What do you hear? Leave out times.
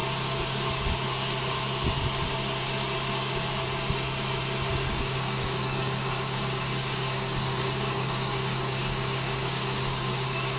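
KitchenAid tilt-head stand mixer running at a steady speed, its whisk beating egg whites and sugar into a stiff meringue.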